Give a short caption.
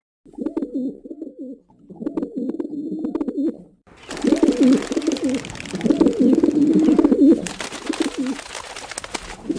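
Rock pigeon cooing.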